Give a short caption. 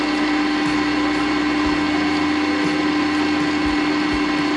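Cecotec Mambo kitchen robot's motor running at a steady high speed with a strong, even whine, whipping egg whites for the meringue.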